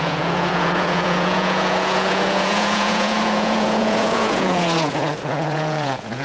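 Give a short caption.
Mitsubishi Lancer WRC rally car's turbocharged four-cylinder engine at full throttle on a gravel stage, its pitch climbing slowly.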